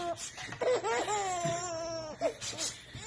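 A six-month-old baby laughing in high-pitched squeals, three of them, the middle one long and wavering.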